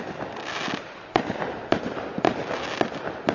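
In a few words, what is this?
firework cake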